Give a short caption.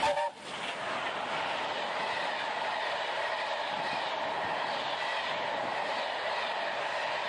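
A fast train approaching and passing close by.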